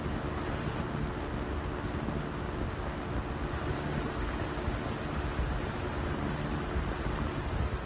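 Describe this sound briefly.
Lakewood Model 223 box fan running steadily on high speed: a constant motor hum under a rush of moving air.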